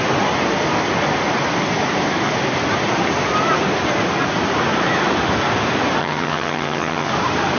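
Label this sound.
falling water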